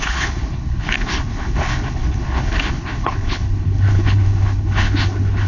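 Footsteps of a walker on a path, a series of irregular scuffing steps, with one sharp click about three seconds in. A steady low hum sets in just after the click.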